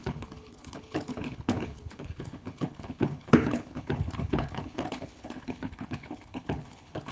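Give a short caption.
A long white stick stirring thick, newly saponified soap paste thinned with water in a plastic tub. It makes irregular wet clicks and taps against the tub, with a couple of louder knocks.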